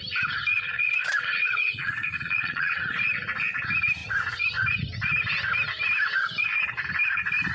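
Many birds calling at once, a dense stream of short calls repeating several times a second, over a low uneven rumble.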